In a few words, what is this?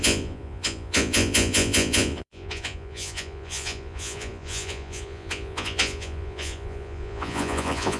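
hammer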